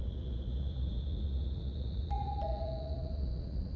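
Airport public-address chime: a two-note descending ding-dong about two seconds in, the signal that a boarding announcement is about to be made. It sounds over a steady low airport rumble with a faint high whine slowly rising in pitch.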